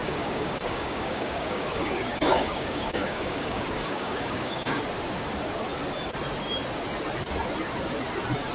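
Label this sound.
northern cardinal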